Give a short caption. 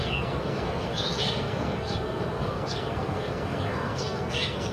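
Oriental magpie robin singing: short, varied whistled notes and chirps in irregular phrases, over a steady low background noise.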